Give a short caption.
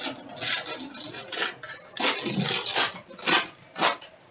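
Hockey card box and its pack being opened by hand: faint rustling and tearing of packaging in short irregular bursts.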